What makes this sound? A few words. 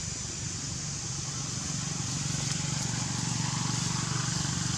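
engine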